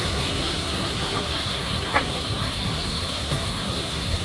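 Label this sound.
duck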